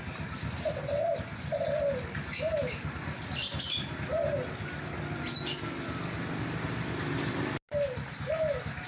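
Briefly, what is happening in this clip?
Spotted dove cooing over and over: short falling coo notes in pairs and runs of three or four.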